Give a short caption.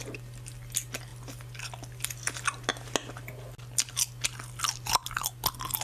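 Bubble gum chewed right at the microphone.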